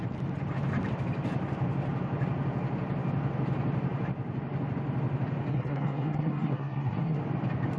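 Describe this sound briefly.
A semi-truck's diesel engine and tyres droning steadily at highway speed on a wet road, heard from inside the cab, with a constant low hum.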